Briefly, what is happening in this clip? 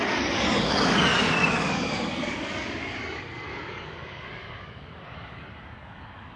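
A model jet's turbine flying past.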